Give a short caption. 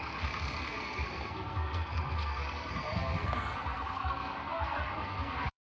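Outdoor ambience with wind buffeting the phone microphone in gusts, under faint voices and street noise.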